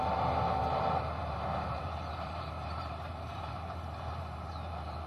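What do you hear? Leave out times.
A train running on the track at a distance, its noise dying down as it moves away.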